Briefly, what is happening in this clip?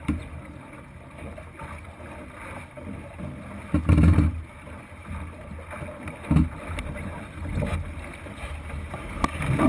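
Sounds of a Thistle sailing dinghy under way: wind buffeting the microphone and water rushing along the wooden hull, broken by frequent knocks and thumps.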